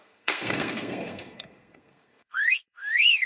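A sharp knock, then a loud crash that fades away over about a second and a half. Near the end comes a two-part wolf whistle: a rising note, then a louder one that rises and falls.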